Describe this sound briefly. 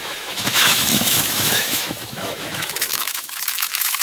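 Boots crunching and shuffling in snow, with clothing rustle and a few short knocks, irregular rather than steady.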